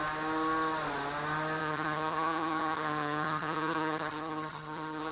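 Brushless motors of a small homemade 250-size FPV quadcopter idling while it sits on the ground: a steady low hum with a row of overtones, its pitch wavering and dipping slightly now and then.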